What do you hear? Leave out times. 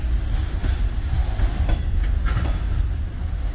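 Freight train of open gondola wagons rolling past on the far track: a steady low rumble with scattered clicks from the wheels over the rails.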